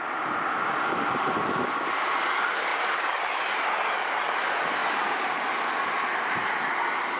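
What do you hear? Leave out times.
Amtrak Keystone push-pull train passing at speed, cab car leading and an AEM-7 electric locomotive pushing at the rear.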